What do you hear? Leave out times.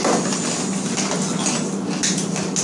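Crunching of grain-free tortilla chips being bitten and chewed, mixed with crinkling of the plastic chip bag.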